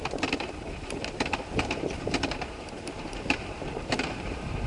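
Dirt bike moving slowly over snowy ground: a low, steady engine and riding rumble with many scattered sharp clicks and rattles.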